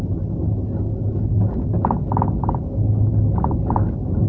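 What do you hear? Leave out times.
Inside a 71-911 low-floor tram running between stops: a steady low rumble.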